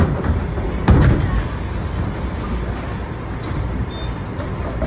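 Bowling ball rumbling down a wooden lane over the steady din of the bowling hall, with one sharp loud knock about a second in.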